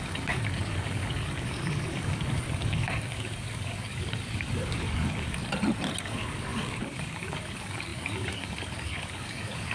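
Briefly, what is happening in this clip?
Corn fritters deep-frying in hot oil: a steady bubbling sizzle.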